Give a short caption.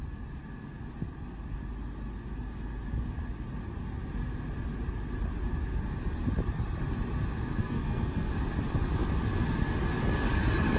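TEP70BS diesel locomotive approaching and passing close by, its engine running with a steady high whine on top.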